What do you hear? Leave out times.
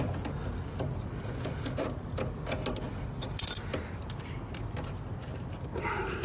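Hand tools clicking, scraping and clanking against the steel steering kingpin fittings of a Greenfield E2000 ride-on mower, with scattered sharp metallic clicks and a few louder clanks.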